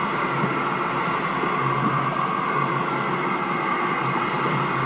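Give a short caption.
Steady engine hum of a boat, carried through the water and heard underwater through a camera housing.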